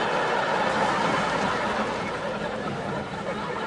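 Studio audience laughing, slowly dying down.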